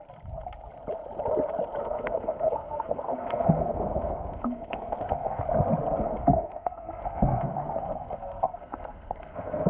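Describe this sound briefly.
Muffled underwater sound of water moving and gurgling around a GoPro in its waterproof housing, with scattered clicks and knocks.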